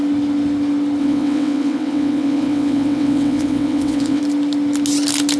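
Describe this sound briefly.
Foil wrapper of a Magic: The Gathering booster pack crinkling and tearing as it is opened.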